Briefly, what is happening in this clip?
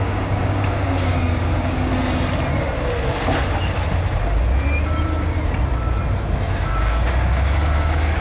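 Heavy diesel earthmoving machinery running under load.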